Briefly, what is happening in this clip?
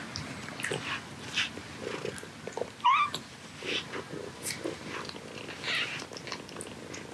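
Korean shorthair kitten eating wet food from a dish.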